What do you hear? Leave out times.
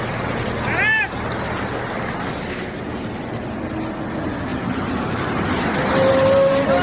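Vehicles wading through a flooded street: engines running under a steady churn and splash of floodwater pushed aside by their wheels and bodies.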